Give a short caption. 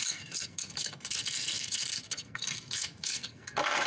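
Hand trowel scraping and rubbing on stucco in quick, irregular strokes, with a few longer rubs, as fresh stucco is worked over the wall.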